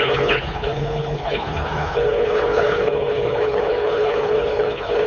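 Radio-controlled Huina wheel loader's small electric drive motor and plastic gearbox whining, first in two short spurts, then running steadily from about two seconds in as the loader drives forward. Birds chirp over it.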